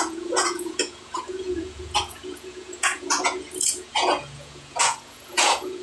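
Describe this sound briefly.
Close-up eating sounds.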